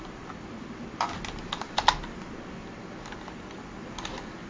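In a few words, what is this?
computer keyboard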